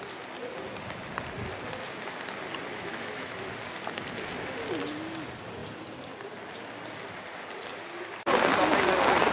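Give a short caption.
Steady rain falling.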